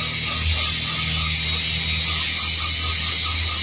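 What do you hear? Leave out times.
Loud, high-pitched insect chorus with a fast pulsing trill, swelling louder and fading back in slow waves.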